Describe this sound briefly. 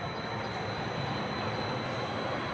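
BLT Stadler Tango tram approaching and running past on overland track.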